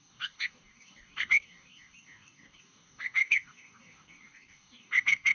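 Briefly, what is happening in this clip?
Young yellow-vented bulbul (trucukan) calling.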